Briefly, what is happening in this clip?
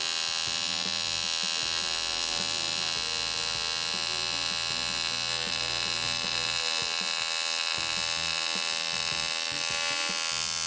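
AC TIG welding arc on aluminium from a Teamwelder TIG 180 AC/DC: a steady, even buzz with many overtones while a bead is laid with filler wire.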